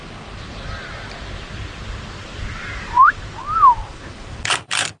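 Open-air field ambience with faint bird chirps. About three seconds in come two short whistled notes, the first rising and the second rising then falling. Two sharp, loud clacks follow in quick succession near the end, then the sound cuts off.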